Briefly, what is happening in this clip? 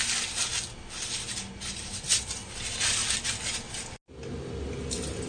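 A hand patting and rustling a paper towel over a pile of black beans.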